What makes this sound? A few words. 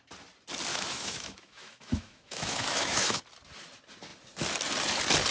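packing paper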